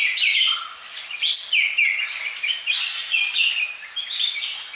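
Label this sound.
songbird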